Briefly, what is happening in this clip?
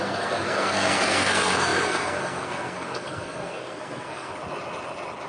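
A motor vehicle passing close by on the road.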